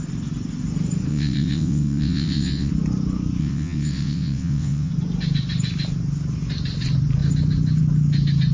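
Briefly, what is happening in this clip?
Frogs calling in a dense swamp chorus: a steady low croaking.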